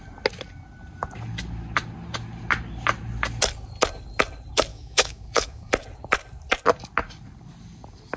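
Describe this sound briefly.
Stone pestle pounding spices in a hollowed stone mortar: a few scattered sharp stone-on-stone knocks.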